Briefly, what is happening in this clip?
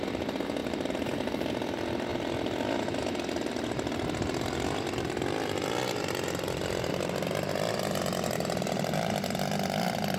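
ZDZ 180 twin-cylinder two-stroke gasoline engine of a 40% Extra 300 radio-control aerobatic plane, swinging a 32x12 propeller, running in flight with its pitch sweeping up and down as the plane manoeuvres.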